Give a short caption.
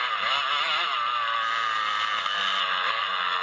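Motocross dirt bike engines running and revving, several overlapping at once, their pitch rising and falling continually in a steady, loud drone.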